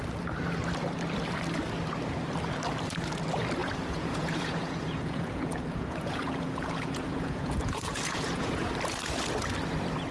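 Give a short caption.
Hooked smallmouth bass splashing in shallow water as it is played and grabbed by hand.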